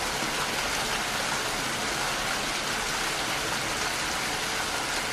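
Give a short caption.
Steady rain falling, an even, unbroken hiss with no single drops or other sounds standing out.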